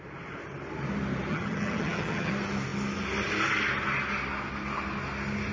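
Car engine held at high revs while the car drifts and spins its wheels on an icy road: a steady engine note comes in about a second in and holds, over a rush of tyre and spray noise that swells a little past the middle.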